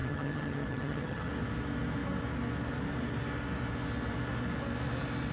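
Table saw with a dado stack running steadily, a constant whirring hum, as a board is fed along the fence to cut a stopped groove.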